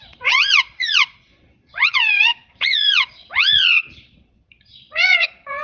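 Indian ringneck parakeet calling loudly right at the microphone: seven shrill squawks that each rise and fall in pitch, in three quick bunches of two, three and two.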